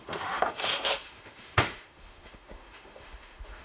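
Rummaging in a lower kitchen cabinet and pulling out a large plastic cutting board: a second of scraping and rustling, then one sharp knock a little under two seconds in, then lighter handling sounds.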